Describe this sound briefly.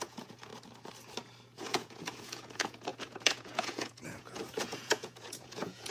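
Irregular sharp clicks and snips of large industrial nippers cutting through a cardboard-and-plastic doll box, with the packaging scraping and rustling between cuts.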